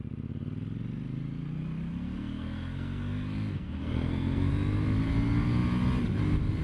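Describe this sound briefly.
KTM 790 Duke's 799 cc parallel-twin engine, through its stock exhaust, pulling hard under acceleration.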